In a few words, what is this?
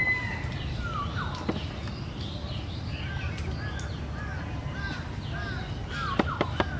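rooster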